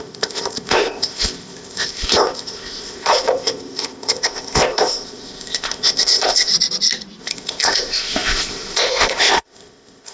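Small open-end wrench clicking and scraping against the nuts on the carburetor mounting studs of a Honda EB6500 generator engine, in short, irregular strokes as the nuts are turned a bit at a time. The clicking stops about a second before the end.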